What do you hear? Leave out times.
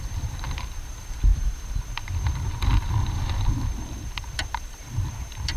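Wind buffeting an action camera's microphone in gusts, with water lapping and a few light clicks from the fishing rod and reel being handled.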